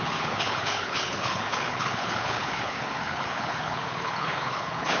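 Steady background noise, with one short sharp sound about five seconds in.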